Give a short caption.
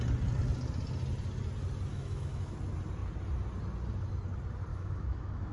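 Steady low engine hum with the noise of a vehicle passing.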